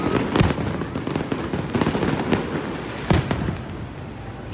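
Aerial firework shells bursting overhead: several sharp booms, one about half a second in, one a little after three seconds and one just before the end, over a continuous rumble and lighter pops.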